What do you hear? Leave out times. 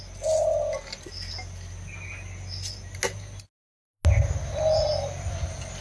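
Doves cooing.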